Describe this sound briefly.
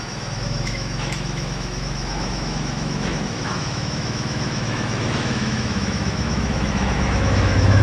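Insects chirring steadily in the background.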